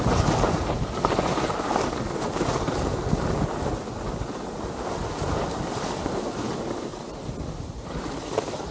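Wind rushing over an action camera's microphone mixed with the scraping hiss of sliding on groomed snow, growing quieter as the descent slows.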